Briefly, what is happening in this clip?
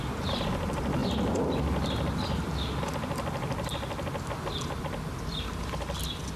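Small bird chirping outdoors.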